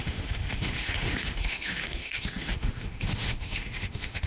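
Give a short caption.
Thin disposable rubber gloves rubbing, snapping and crinkling in fast, busy hand movements close to a microphone, a dense crackly rustle.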